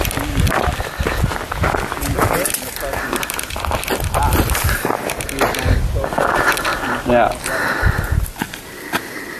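Footsteps on a dry, rocky dirt trail, with scattered quiet voices and some low wind rumble on the microphone.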